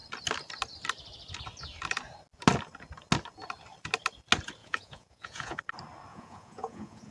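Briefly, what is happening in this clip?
Scattered knocks and clicks of wooden poles and logs being handled and fitted together.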